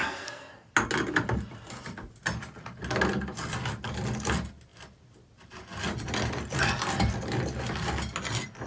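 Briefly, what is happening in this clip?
Hand tools working on a Price Pfister tub and shower valve stem in a tiled wall: irregular scraping and rubbing with small clicks and knocks of metal on metal.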